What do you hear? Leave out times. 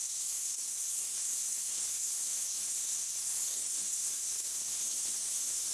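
Chicken pieces sizzling in a frying pan as they are stir-fried, a loud steady hiss.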